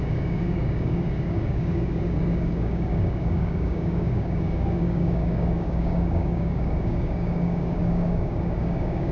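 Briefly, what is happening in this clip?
TTC subway train running through a tunnel, heard from inside the car: a steady rumble of wheels on rail.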